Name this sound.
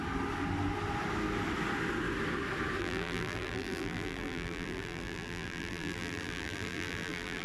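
passenger train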